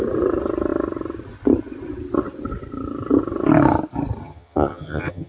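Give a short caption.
Lions growling and snarling as they feed on a buffalo kill.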